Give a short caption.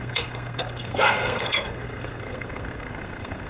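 Light metal clicks and scrapes of a hand tool working the lock washer and retaining nut on the siren rotor's motor shaft, as the washer's tabs are bent up into place.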